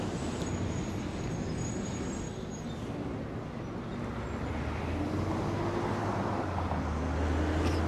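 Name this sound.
crossing bell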